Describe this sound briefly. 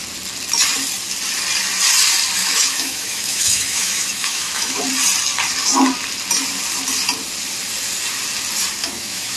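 Chow mein noodles sizzling in a black wok on a gas stove while a steel spatula stirs and tosses them, with irregular scrapes and clatters of the spatula against the pan over a steady frying hiss.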